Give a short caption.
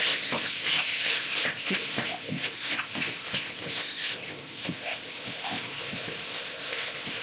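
Onions and tomatoes frying in a pan, sizzling steadily while a spatula stirs them, with frequent short scrapes and taps of the spatula against the pan.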